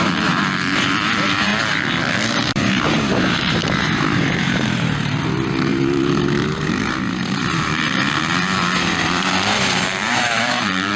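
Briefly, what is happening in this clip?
Motocross bikes' engines revving hard, the pitch climbing and dropping again and again with the throttle, more than one bike heard at once.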